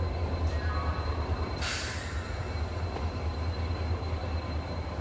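Indian Railways diesel locomotive engine running beside the platform, a deep steady drone, with one short hiss of released air about one and a half seconds in.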